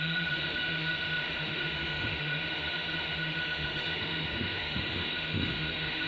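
Mitsubishi elevator car travelling down between floors: a steady hum with a low drone and several steady high-pitched whining tones, with a few faint low knocks.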